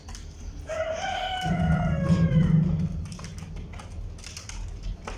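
A rooster crows once, starting about half a second in: one call of roughly two seconds that falls in pitch at its end. Scattered light clicks and scratches run under it.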